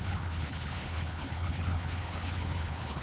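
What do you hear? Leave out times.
Off-road vehicle's engine running under load as it drives through deep mud, heard from inside the cab, with a steady wash of tyre, water and rain noise.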